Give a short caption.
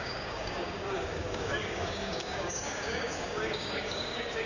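Referee's whistle blown in short shrill blasts.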